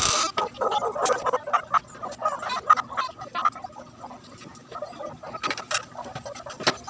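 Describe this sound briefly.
Small scattered clicks and taps of a soldering iron and a circuit board being handled while the board's joints are resoldered.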